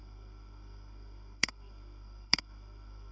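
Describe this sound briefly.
Three sharp clicks of a computer mouse button.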